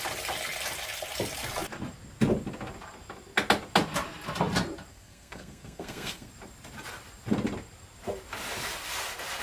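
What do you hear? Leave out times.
Water from a tap running into a metal sink basin as a steel frying pan is scrubbed under it, with scraping and clinks of the pan.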